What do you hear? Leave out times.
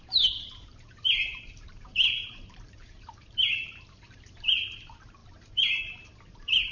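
Brazilian tanager (Ramphocelus bresilius) calling.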